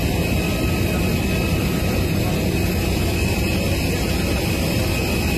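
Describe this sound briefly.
Aircraft turbine engines running steadily: a loud, even roar with a constant high whine on top.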